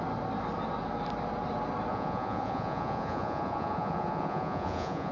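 Mercedes-Benz Conecto G articulated bus under way, heard from inside the cabin: a loud, steady running noise with a whine from its ZF differential, which is faulty and noisy. A couple of faint clicks come through about a second in and near the end.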